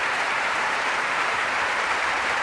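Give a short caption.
Concert-hall audience applauding.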